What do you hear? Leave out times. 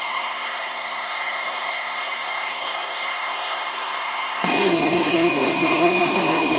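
Cordless 18 V wet/dry shop vacuum running at full suction, drawing loose sawdust up through its hose nozzle: a steady whine with several held tones.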